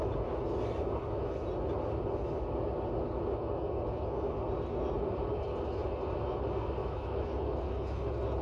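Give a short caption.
Regional train running, heard from inside its rear driver's cab: a steady drone of running and rolling noise with a low rumble.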